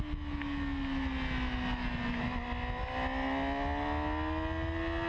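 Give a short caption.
2008 Yamaha R6's 600 cc inline-four engine running hard high in the rev range.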